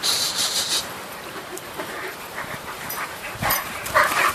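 Irish Wolfhounds at rough play: after a short hiss just after the start, a hound gives loud, sharp yelping barks near the end.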